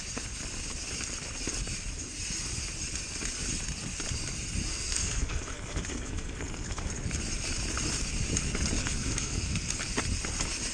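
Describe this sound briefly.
Bird Aeris mountain bike ridden fast down a dirt trail: a constant rumble of tyres and wind on the microphone, with frequent small knocks and rattles from the bike.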